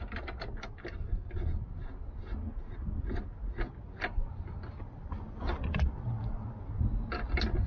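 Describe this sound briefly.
Metal clicks and clinks of a steel saddlebag mounting bracket and its bolts being fitted by hand to a Harley-Davidson Street 500's fender strut. Irregular sharp ticks come throughout.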